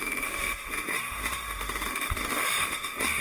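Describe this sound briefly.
Dirt bike engine revving up and falling back again and again as it is ridden hard, heard from a helmet-mounted camera.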